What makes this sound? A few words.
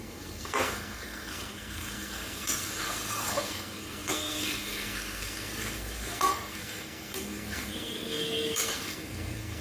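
stirring pan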